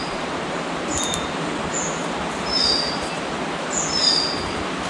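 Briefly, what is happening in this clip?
Birds calling in waterside scrub: repeated short, high chirps and whistled notes, with one long held high note early on, over a steady background hiss.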